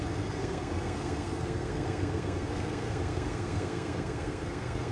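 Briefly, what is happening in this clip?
Several jackhammers hammering concrete together in a continuous, loud racket.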